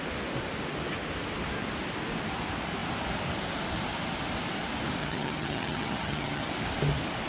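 Steady rushing of Lynn Creek's water, an even unbroken hiss, with a single soft thump about seven seconds in.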